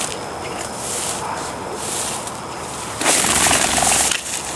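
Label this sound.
rustling brush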